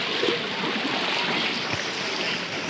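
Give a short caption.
Steady rushing of a waterfall and rocky stream, with faint scattered voices of people in the background.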